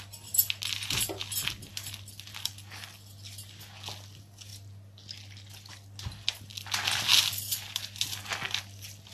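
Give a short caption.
Hands mixing and kneading besan and wheat flour with water in a glass bowl: irregular squishing and rustling.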